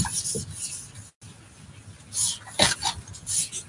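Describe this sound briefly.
Whiteboard eraser wiped across a dry-erase board.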